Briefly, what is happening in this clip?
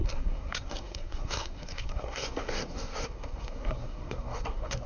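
Close-up eating sounds: fingers mixing rice and picking at fried fish on a steel plate, with chewing and mouth sounds, heard as a steady run of small sharp clicks, crackles and scrapes.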